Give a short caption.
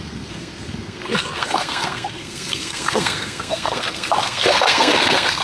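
Hands splashing and sloshing in shallow muddy ditch water while groping for and grabbing catfish.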